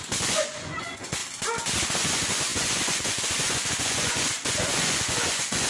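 Ground fountain firework spraying sparks: a loud, steady hiss with dense, rapid crackling throughout.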